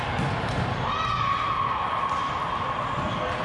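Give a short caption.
Volleyball game in a gym: the ball thuds and bounces while players shout and call out.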